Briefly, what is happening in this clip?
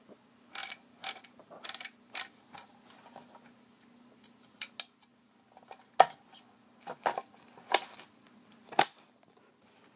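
Handling noise from gear being picked up and moved on a carpet: irregular clicks, taps and short rustles.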